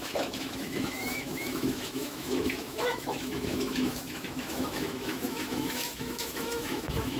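Duroc-cross piglets feeding at a trough of grain: low, steady grunting with many small clicks and crunches of eating.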